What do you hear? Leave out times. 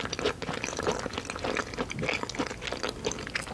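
Close-miked eating of crispy fried food, a fried cream cheese ball among it: crisp bites and steady crunchy chewing throughout.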